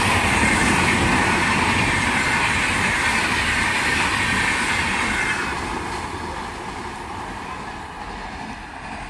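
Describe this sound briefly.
An express train's LHB passenger coaches running through at speed.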